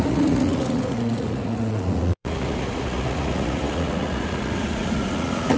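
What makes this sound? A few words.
bus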